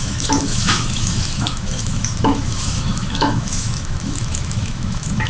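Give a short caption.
Sliced onions sizzling as they begin to fry in hot oil in a metal pot, with a handful of short knocks and scrapes from stirring. A steady low hum runs underneath.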